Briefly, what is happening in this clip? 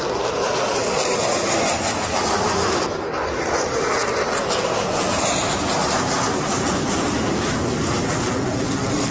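Fighter jet flying overhead: loud, steady jet engine noise whose tone slowly sweeps up and down as the aircraft passes.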